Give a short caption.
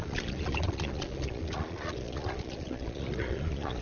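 Wet trammel net hauled over the side of a wooden canoe, with water dripping and splashing off the mesh in many small, irregular drips and clicks over a steady low rumble.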